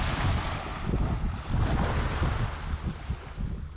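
Small waves lapping and washing up on a sandy shore, with wind buffeting the microphone in uneven gusts.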